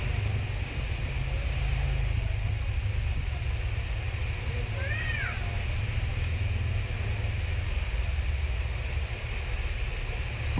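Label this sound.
rumble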